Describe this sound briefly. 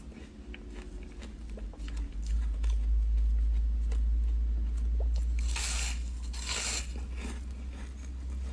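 Bites crunching into a sheet of frozen foam ice, with chewing in between.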